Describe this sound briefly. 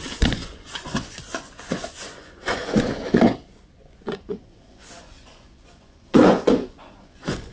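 Hockey card boxes and their packaging being handled: irregular crinkling, rustling and tearing, with a few louder knocks.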